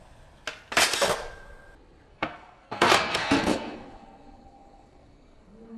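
Skateboard tricks on a steel flat-bar rail, done twice: a sharp pop of the board, then about half a second of the trucks grinding loudly along the metal rail and the landing, with wheels rolling on concrete in between.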